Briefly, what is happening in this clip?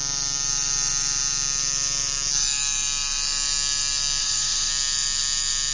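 Coil tattoo machine buzzing steadily as it lines skin.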